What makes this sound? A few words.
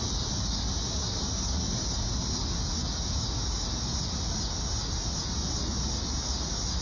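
insects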